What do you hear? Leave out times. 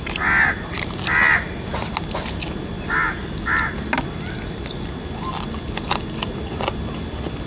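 Crows cawing over and over, mostly in pairs of short calls.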